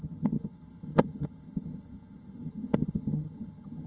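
Underwater sound heard through a submerged camera: a low, muffled rumble with several sharp clicks, the loudest a little over a second in and again near three seconds.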